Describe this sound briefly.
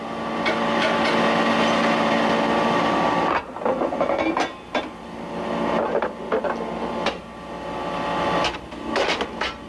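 Hockey-puck molding press and oven line running with a steady machine hum.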